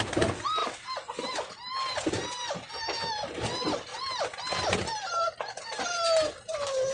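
Pigeons calling in a quick string of short rising-and-falling notes, several a second, with wing flapping among the birds on the wire floor.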